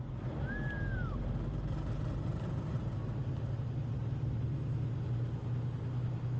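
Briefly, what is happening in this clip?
Steady engine and road noise of a vehicle moving along the highway, heard from inside its cab.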